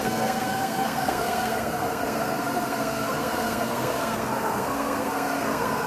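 Awea LP5025YZ bridge-type CNC vertical machining center running: a steady mechanical hum carrying a whine of several tones that waver slightly in pitch.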